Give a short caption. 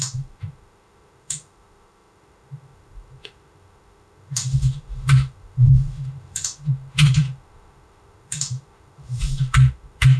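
Computer keyboard keystrokes, including arrow keys and the spacebar, pressed in irregular clusters. Each press gives a short click with a dull low thud.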